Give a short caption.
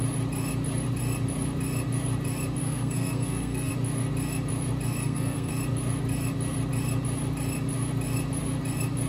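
Epilog Fusion M2 40 laser cutter raster-engraving.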